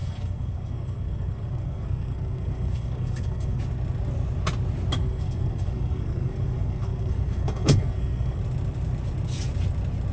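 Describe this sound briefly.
Kenworth T680 semi truck's diesel engine running steadily, heard from inside the cab, its low hum growing slightly louder as the truck gets under way. A few light clicks come and go.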